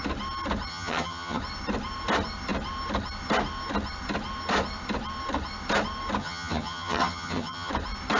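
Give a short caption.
Printer running through a print cycle.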